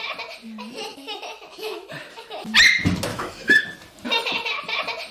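Young children giggling and laughing, with a louder, sharper burst of voice about three seconds in.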